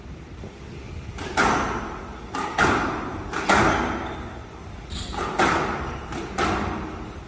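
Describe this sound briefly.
A squash rally on a glass court.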